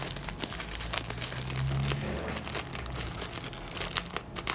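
Plastic wrapping crinkling and rustling, with many small clicks, as a phone charger and USB cable are handled.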